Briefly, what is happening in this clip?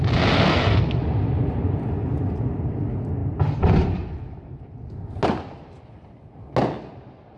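Aerial firework shells bursting in a display: about a dozen sharp bangs at irregular intervals.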